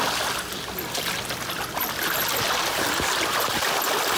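Shallow river water splashing and sloshing as two people wade through it in chest waders. The splashing grows louder in the second half.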